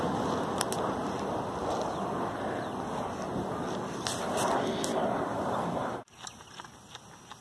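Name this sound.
outdoor ambience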